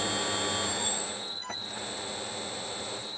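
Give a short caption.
Smart & Brown 1024 lathe running under power while its cutter screw-cuts a groove in a brass clock fusee, giving a steady high-pitched whine.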